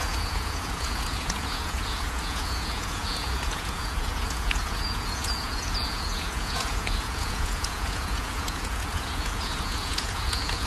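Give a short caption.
Steady background hiss with clusters of short, high chirps at intervals, typical of small birds.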